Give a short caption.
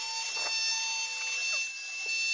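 Compact trim router running with a high whine while its bit cuts a slot in wood.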